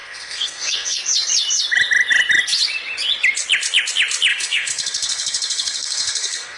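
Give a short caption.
A songbird singing.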